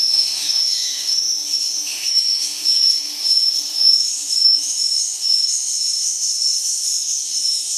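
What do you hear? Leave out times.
A swiftlet house's centrifugal mist humidifier running with a steady low hum and a hiss, under a continuous high-pitched whistling chatter typical of swiftlet calls.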